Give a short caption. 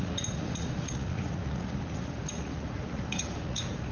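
Steel ring spanner clinking against the hex nuts of anchor bolts as they are tightened: a run of light metallic clicks and chinks in small clusters, over a steady low hum.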